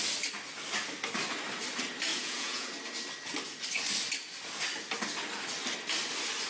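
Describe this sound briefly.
High-frequency blister-card welding and packaging machine running.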